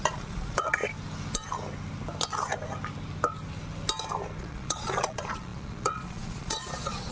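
Flat spatula scraping and clinking against a metal kadai as chicken is stirred through a wet masala paste, with wet squelching from the sauce: the meat being slow-fried (kosha) in the spices. The clinks come irregularly, roughly one or two a second, over a steady low hum.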